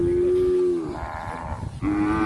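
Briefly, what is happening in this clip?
Cattle mooing.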